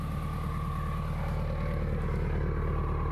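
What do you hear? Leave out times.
Subaru WRX's turbocharged flat-four idling steadily through a newly fitted Tomei Expreme titanium single-exit exhaust, run so it can be checked for an exhaust leak.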